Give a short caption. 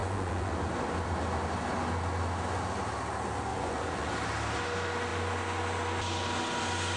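Railway sounds: a steady low drone from trains at a station, with a diesel railcar going by close.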